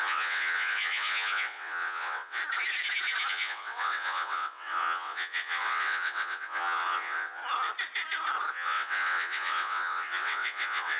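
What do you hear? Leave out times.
A chorus of many edible frogs calling at once: a dense, continuous mass of fast-pulsed croaking.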